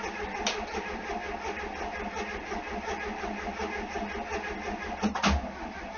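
VW Beetle 1303's air-cooled flat-four being cranked over by its starter motor in a steady, even rhythm without catching: the engine will not start. A few sharp clicks come through, two of them close together near the end.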